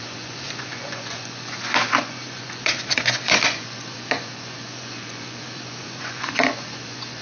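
Scattered sharp clicks and taps of a clear plastic container being handled, with a quick cluster of them about three to four seconds in and a last pair near the end, over a faint steady low hum.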